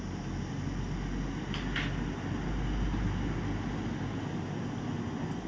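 Steady low machine hum in the room. About two seconds in come two quick clicks as a bare laptop motherboard with its heat sink is handled.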